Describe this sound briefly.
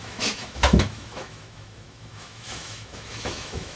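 Handling noises in a small room: scattered light clicks, knocks and rustles of people at a table.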